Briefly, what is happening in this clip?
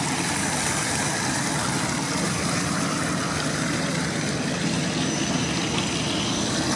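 A steady low mechanical drone under an even wash of noise, with a faint steady hum.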